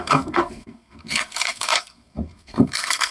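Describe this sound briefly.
A clear plastic mould being cracked, torn and peeled off an epoxy-resin saw handle casting: irregular tearing and crackling.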